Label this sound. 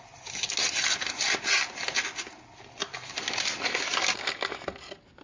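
packet wrapper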